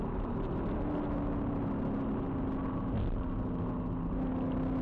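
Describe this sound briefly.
Chevrolet Camaro SS V8 engine under hard acceleration, heard from inside the cabin.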